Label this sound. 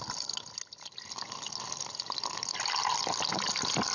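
water tap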